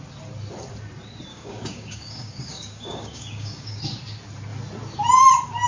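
Baby macaques squeaking with thin, high chirps, then one louder drawn-out cry about four and a half seconds in, followed by a shorter cry.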